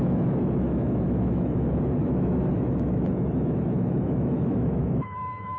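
Engines of a line of Boeing B-29 bombers running, the Wright R-3350 radial piston engines making a loud steady rumble that cuts off sharply about four and a half seconds in.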